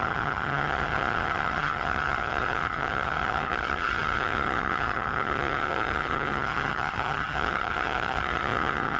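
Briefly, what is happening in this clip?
Loud, steady rush of wind on the camera through a tandem skydive, from the aircraft cabin into freefall.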